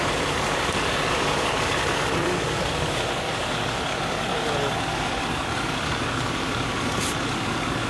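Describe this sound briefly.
Fire engine idling steadily, with a few faint clicks over it.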